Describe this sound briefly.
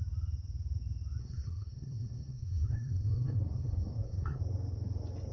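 Insects droning steadily in two high, even tones.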